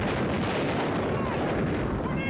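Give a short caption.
Strong wind buffeting the microphone during a storm.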